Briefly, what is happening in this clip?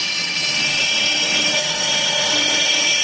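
Laguna Swift CNC router spindle running at high speed, a steady high whine, as the bit routes a logo into half-inch plywood.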